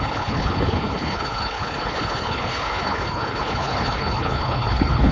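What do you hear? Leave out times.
A fire engine's diesel engine running in the station bay.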